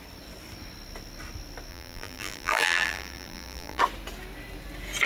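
Bamboo poles knocking and clattering as they are handled on a bamboo footbridge. A sharp knock comes about two and a half seconds in, a lighter one a second later, and a short rattling clatter comes near the end.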